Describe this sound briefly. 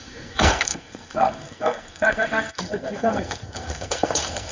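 Axe chopping into a dead tree trunk.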